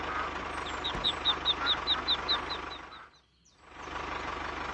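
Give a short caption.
Tractor engine sound running steadily.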